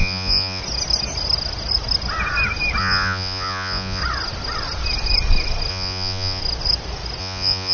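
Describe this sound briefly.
Woodland ambience: a bird calls in two runs of four or five harsh calls, over a steady, rapidly pulsing high insect chirp.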